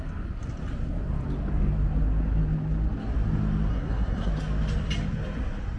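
Low, steady engine hum over street background noise, swelling in the middle and easing off, with a few light clicks near the end.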